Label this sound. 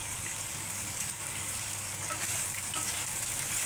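frying food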